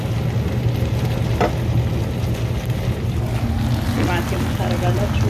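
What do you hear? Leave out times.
Vegetables sizzling as they fry in a pan on a gas stove, with a utensil stirring them and now and then clicking against the pan. A steady low hum runs underneath.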